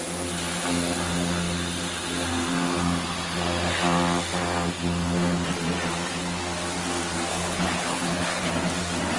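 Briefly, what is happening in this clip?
Pressure washer running steadily: its pump motor hums under the hiss of the high-pressure water jet spraying a car's alloy wheel and tyre.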